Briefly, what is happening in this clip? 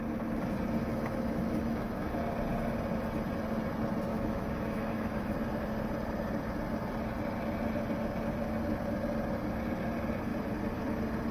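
Small electric motor of a rotating display turntable running with a steady, even-pitched hum.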